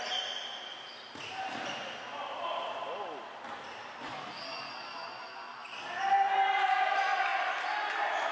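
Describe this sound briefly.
Basketball game on a hardwood gym court: a ball bouncing, sneakers squeaking in quick short glides, and indistinct calls from players and spectators, all echoing in the gym.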